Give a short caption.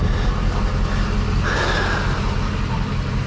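Vehicle engine idling as a steady low hum.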